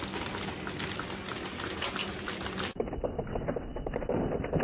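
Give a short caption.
Mini DC motor shaking a perforated cardboard sieve tray: a steady motor hum under fast, continuous rattling and clicking as small clay balls bounce on the cardboard and fall through the holes.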